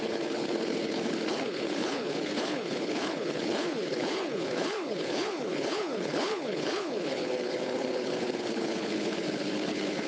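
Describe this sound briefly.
Homemade four-stroke V8 model engine with rotary valves, running through its new 3D-printed aluminium exhaust manifolds. Its pitch rises and falls repeatedly as the throttle lever is worked by hand, with steadier stretches between revs.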